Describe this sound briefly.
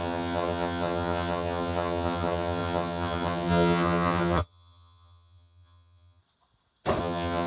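Pneumatic wire mesh welding machine for chicken-cage mesh running: a loud hiss of compressed air with a fast, regular clacking of the welding strokes.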